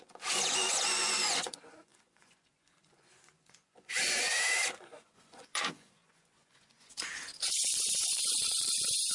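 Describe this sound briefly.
Power drill running in three short bursts, its whine wavering in pitch, driving a screw through a brass buttplate into a wooden gunstock.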